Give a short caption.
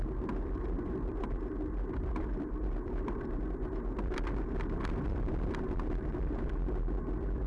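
Wind buffeting the microphone of a camera on a moving bicycle, a loud steady low rumble, with scattered short clicks and rattles from the bike and its mount going over the road surface.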